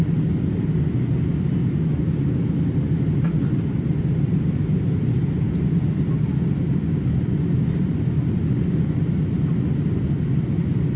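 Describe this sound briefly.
Steady in-flight cabin noise inside a Boeing 787-8 airliner: an unchanging, low-pitched drone of engines and airflow heard from a window seat.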